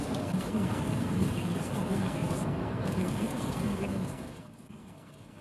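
A German newsreader's voice on the car radio, heard inside the cabin over steady road and rain noise; it all fades down about four and a half seconds in.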